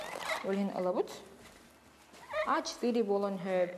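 A woman talking, with a brief rustle of paper towel at the very start.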